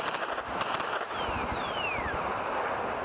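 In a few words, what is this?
gunfire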